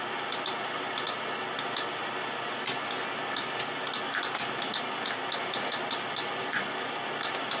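Light, irregular clicking of a computer mouse, a few clicks a second, over faint steady room hiss.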